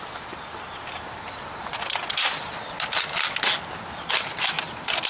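A string of sharp plastic clicks and clacks, about a dozen in quick clusters starting about one and a half seconds in, from an X-Shot Hawkeye foam dart blaster being cocked back and fired.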